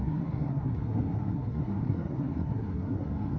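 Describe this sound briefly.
Boeing 737 MAX's CFM LEAP-1B turbofan engines and rushing airflow heard inside the passenger cabin on the landing approach: a loud, low, steady roar.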